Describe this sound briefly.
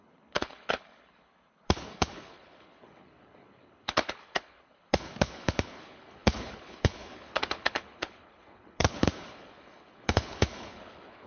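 Aerial firework shells bursting.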